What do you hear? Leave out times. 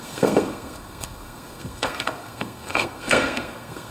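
Plastic trim caps being pressed and snapped over the rear seat's bolted mounting feet: a handful of scattered light clicks and knocks.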